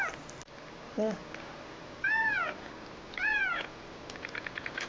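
Very young orange kitten crying: three high, arched meows that rise then fall, at the start, about two seconds in and about three and a half seconds in. Near the end comes a run of faint quick clicks.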